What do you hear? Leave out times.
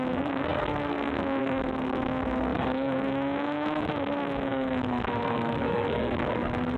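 Motorcycle engine heard onboard at speed, its pitch climbing and falling again and again as the rider accelerates out of bends and eases off into them, with a few sharp drops. A steady rush of wind runs under it.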